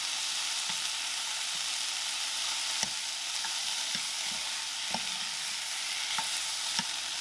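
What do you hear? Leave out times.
Shrimp, tomato and green onion sizzling in a nonstick frying pan while a wooden spoon stirs them, with occasional sharp knocks of the spoon against the pan.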